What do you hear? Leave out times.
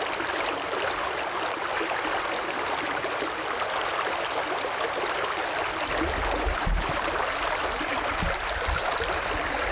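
Shallow stream flowing steadily over its bed, a continuous rushing and rippling of water.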